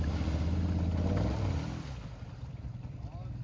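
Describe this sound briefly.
Side-by-side UTV engine revving hard as the machine churns through a deep mud and water hole.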